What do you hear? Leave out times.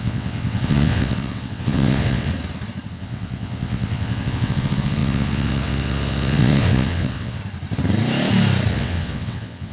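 Honda CB500X's parallel-twin engine idling steadily through its stock muffler, which has been cut open and modified.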